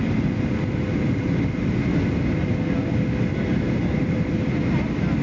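Steady airliner cabin noise on the approach to land: a low rumble of the jet engines and rushing airflow, with a faint steady whine held at two pitches.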